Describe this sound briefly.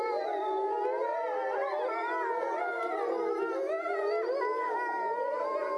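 A pack of European gray wolves howling in chorus: many long howls overlap, each voice gliding up and down in pitch and weaving around the others, without a break.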